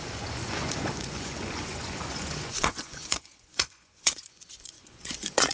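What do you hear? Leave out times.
Wood being split with a knife on a stump chopping block.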